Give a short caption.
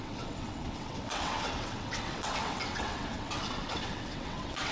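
Badminton rackets striking the shuttlecock during a fast doubles rally.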